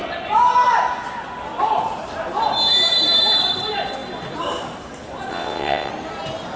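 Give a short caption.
Several people's voices talking and calling out, in bursts throughout.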